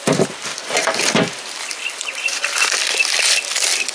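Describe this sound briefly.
Crisp-skinned smoked rabbit being torn apart and shredded by hand over a metal plate: irregular crackling and tearing, with scattered sharp clicks.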